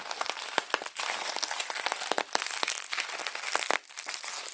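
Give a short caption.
Plastic bubble wrap crinkling and crackling with many sharp clicks as a lens is unwrapped from it by hand.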